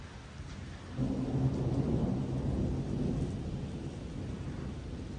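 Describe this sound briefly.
Thunderstorm: rain falling steadily.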